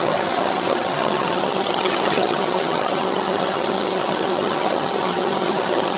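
Shallow, rocky mountain creek flowing: a steady, even sound of running water.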